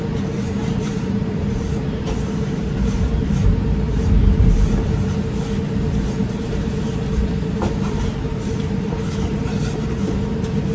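Spatula stirring and scraping flour cooking in a metal saucepan, soft and faint with scattered light ticks, to cook out the raw flour taste without burning it. A steady hum runs underneath.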